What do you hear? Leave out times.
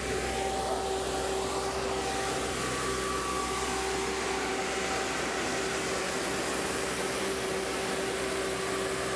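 Heavy road-paving machinery running steadily: an asphalt paver's diesel engine and a dump truck working at close range, with a constant whine over the engine noise.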